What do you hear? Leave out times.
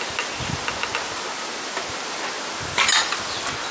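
Metal hand log turner working a heavy log: scattered light clicks.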